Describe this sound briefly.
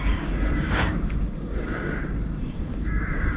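Birds calling outdoors.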